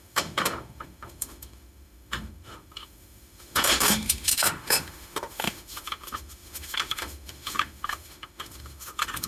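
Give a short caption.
Scattered metal clicks, taps and rustling as a gas valve is worked loose from the furnace piping with a wrench and lifted out by gloved hands.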